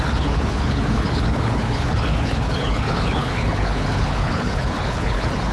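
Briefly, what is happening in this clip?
Distant low rumble of an Airbus A320-214's CFM56 jet engines at taxi power, steady throughout. Small birds chirp faintly over it.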